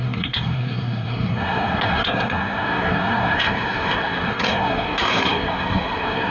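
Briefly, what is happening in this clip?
Electric stick (arc) welding: several short bursts of arc crackle as the electrode tack-welds a thin square steel tube.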